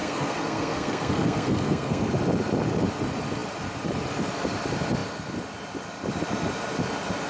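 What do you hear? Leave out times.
Outdoor unit of a 2012 Rheem 4-ton heat pump running in cooling mode: the rush of the condenser fan's air.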